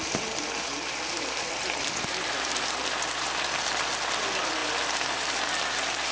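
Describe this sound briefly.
Pepper steak (beef strips and bell peppers in gravy) simmering and sizzling in a skillet, a steady hiss.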